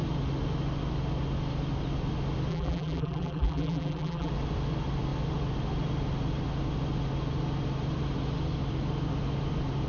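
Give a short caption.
Helicopter running with a loud, steady drone of rotor and engine and a thin high whine above it.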